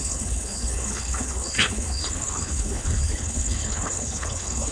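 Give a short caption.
Crickets chirping.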